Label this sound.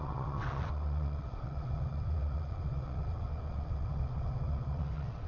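rumble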